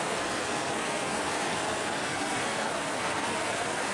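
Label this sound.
river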